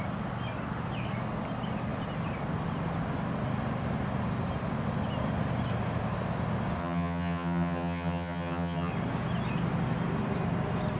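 Steady low outdoor hum, with faint short high chirps scattered through it.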